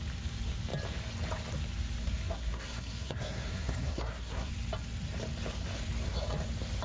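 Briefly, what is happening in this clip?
Blue swimmer crabs sizzling as they fry in chili paste in a metal wok, with a metal spatula stirring and scraping them in frequent clicks and knocks against the pan.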